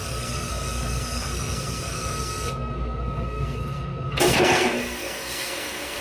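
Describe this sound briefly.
Stainless-steel toilet in a Long Island Rail Road M3 railcar flushing.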